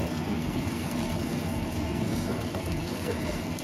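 Fried rice with cabbage sizzling in a frying pan as a wooden spatula stirs and scrapes it, over a steady low drone.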